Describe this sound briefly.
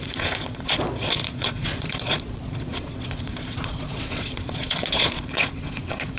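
Jelly cube slime, slime with foam cubes mixed in, being kneaded and squeezed by hand: irregular sticky clicks and crackles in short clusters.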